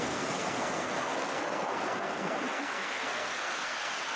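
Steady, even rushing noise of sea surf and wind.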